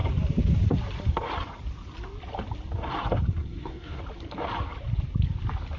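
Wooden dugout boat being paddled through shallow, weedy wetland water: a swish of water with each stroke, about every second and a half, over low knocks and thumps.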